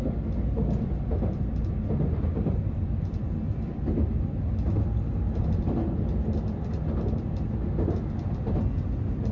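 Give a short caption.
Shinkansen bullet train running at speed, heard from inside the passenger car: a steady low rumble with occasional light knocks.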